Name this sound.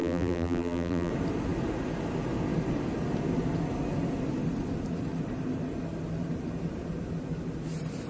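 car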